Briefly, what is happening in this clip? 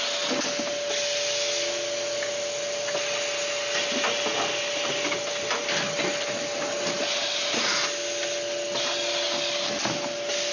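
Combi 2EZ taper case erector running: a steady machine hum throughout.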